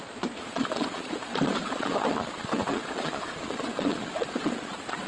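German Shepherd puppy splashing in a shallow plastic kiddie pool, pawing and dipping its head at the water in quick, irregular splashes.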